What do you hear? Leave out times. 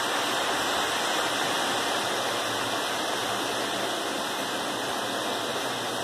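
Several electric model trains running together on metal track.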